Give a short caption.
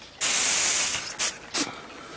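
Hand-held trigger sprayer misting.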